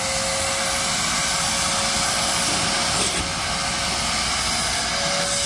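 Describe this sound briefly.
Vacuum cleaner running steadily while its nozzle sucks gunk out of a car's rain wells. A steady whine and a high whistle shift in pitch now and then, and the noise dips briefly a few times.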